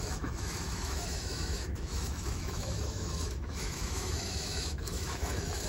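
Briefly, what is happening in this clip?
Small joint motors of a walking bipedal robot whirring in short, evenly repeated bursts as its legs and arms move, with an occasional light knock.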